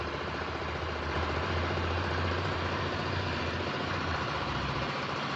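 An engine idling steadily in the background, a low, even hum.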